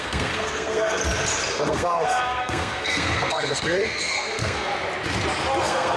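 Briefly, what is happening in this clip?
Basketball game sounds in a large echoing hall: a ball bouncing on the wooden court again and again, short high squeaks of sneakers, and people's voices calling out.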